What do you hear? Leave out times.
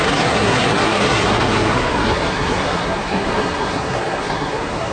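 Sea waves washing against rocks, with wind buffeting the microphone.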